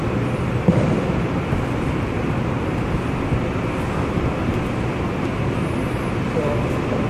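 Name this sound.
breakfall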